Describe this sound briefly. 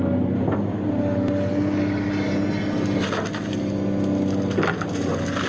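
Cat 336D excavator's diesel engine and hydraulics running steadily under load as the bucket pushes into trees and brush.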